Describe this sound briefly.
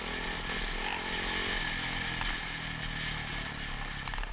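Motocross dirt bike engines revving hard, their pitch climbing and dropping over and over as the bikes accelerate and shift.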